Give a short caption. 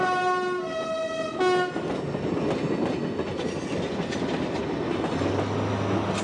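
Vintage diesel railcar hauling a train of coaches, approaching and passing with its engine running.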